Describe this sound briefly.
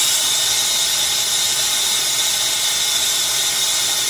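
Brazing torch flame hissing steadily while it heats copper refrigerant joints to unsweat them.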